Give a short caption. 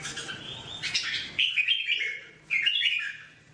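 Red-whiskered bulbuls singing: a run of short, bright chirping phrases, one after another with brief pauses between them.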